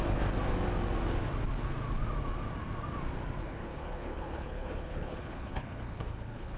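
Honda ADV 160 scooter's single-cylinder engine running while riding along, its pitch wavering a little, under a steady low rumble of wind on the helmet-mounted external mic.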